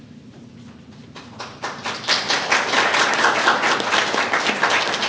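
Audience applauding, starting about one and a half seconds in after a short lull.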